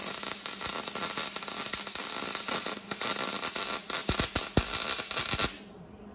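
Electric arc welding on a steel-bar grille frame: the arc crackles and sizzles steadily with a few sharp pops, then cuts off suddenly about five and a half seconds in.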